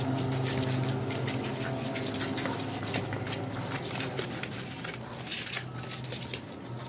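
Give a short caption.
Puppies' paws and claws pattering and scratching on cardboard and a puppy training pad.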